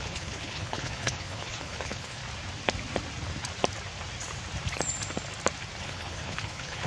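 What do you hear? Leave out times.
Steady rain falling on leafy undergrowth, with scattered sharp taps of single drops.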